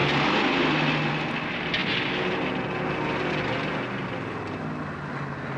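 Convertible car driving, its engine and road noise swelling at the start and slowly fading away.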